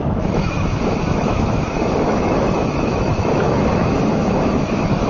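Wind buffeting the microphone of a camera riding along on a moving mountain bike, a loud steady rush. About half a second in, a steady high-pitched whine comes in on top and holds.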